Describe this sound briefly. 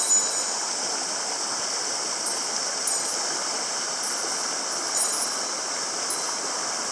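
Mountain stream rushing over rocks in a steady, full flow.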